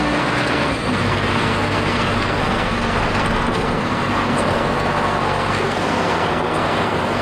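Diesel engine of a tracked rice combine harvester running steadily as the machine drives and turns; its pitch drops slightly about half a second in and a deeper engine note comes up.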